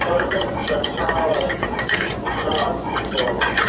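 Metal spoon stirring tea in a ceramic mug, clinking against the mug's sides in quick, irregular ticks as sugar is mixed in.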